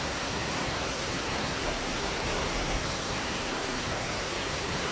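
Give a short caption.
Shallow river water rushing over rocks, a steady even noise with no pauses.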